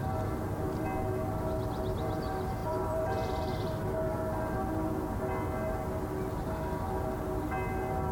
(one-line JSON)
{"title": "Stanz bei Landeck, Stanz bei Landeck, Österreich - Burg Schrofenstein", "date": "2019-06-07 10:35:00", "description": "Glockenläuten; Schritte im Kies; Vogelstimmen.", "latitude": "47.16", "longitude": "10.56", "altitude": "1110", "timezone": "Europe/Vienna"}